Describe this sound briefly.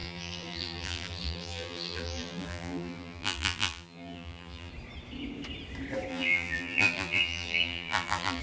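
Small birds chirping over and over in the background, with a few quick clusters of sharp plastic clicks as a toy is handled.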